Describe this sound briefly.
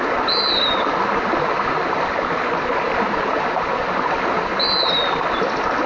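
A mountain stream running steadily.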